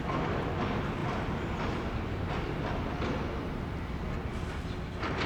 Luzhou Dist., New Taipei City, Taiwan - under the Viaduct
under the Viaduct
Rode NT4+Zoom H4n